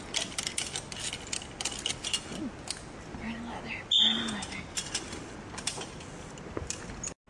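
Zipline carabiners and trolley pulley being clipped onto a steel cable: many small metal clicks and clinks with jangling clips, and a brief high-pitched tone about three and a half seconds in.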